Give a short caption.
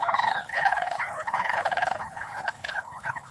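A chorus of many birds calling at once, wild turkeys and sandhill cranes together, the calls overlapping in a continuous jumble.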